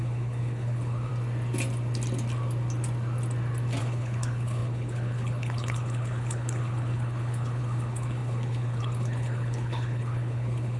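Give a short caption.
Thin stream of water from a kitchen faucet trickling into a stainless steel sink, with scattered small drip ticks, over a steady low hum.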